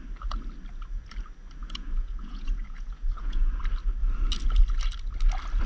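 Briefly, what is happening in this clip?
Small waves slapping and splashing against a stand-up paddleboard on the sea in irregular bursts, over a steady low rumble.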